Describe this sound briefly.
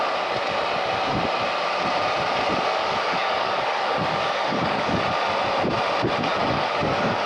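Motorcycle riding at road speed: steady engine and wind noise.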